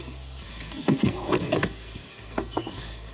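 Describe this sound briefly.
Knocks and clunks of gear being handled against a fishing kayak's hull.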